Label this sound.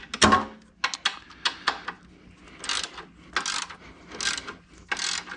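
ratchet wrench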